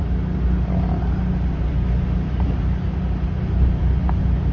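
Steady low background rumble, with two faint light taps of a metal fork pressing the edge of a gyoza wrapper against a wooden board, about two and a half and four seconds in.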